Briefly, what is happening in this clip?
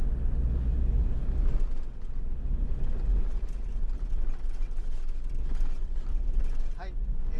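Steady low rumble of a camper van on the move, heard from inside the cabin: engine and tyre noise on the road.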